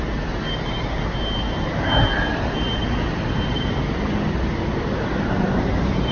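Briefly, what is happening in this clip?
City street traffic running steadily on wet roads.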